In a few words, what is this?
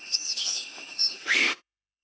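monkey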